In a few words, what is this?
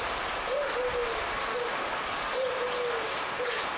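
dove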